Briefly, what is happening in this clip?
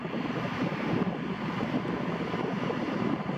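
Loram rail grinder train passing at close range: a steady, loud rumble and grinding noise of its grinding stones working the rail.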